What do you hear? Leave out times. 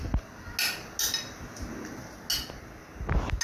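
Raw small fish pieces tipped from a glass dish into a metal bowl: a scattered series of sharp clicks and knocks from the dish and fish against the bowl.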